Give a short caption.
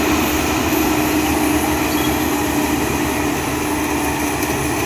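Tracked rice combine harvester running as it cuts standing rice.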